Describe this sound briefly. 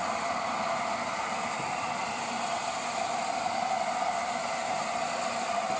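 LNER A4 Pacific steam locomotive 60007 Sir Nigel Gresley running slowly into a station with its train, with a steady rolling of wheels on rail.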